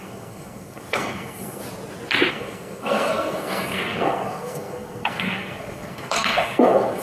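Snooker shot: a sharp click of the cue striking the cue ball a little under a second in, then a second sharp click about a second later as the cue ball hits an object ball. A few fainter knocks follow near the end as the balls run on.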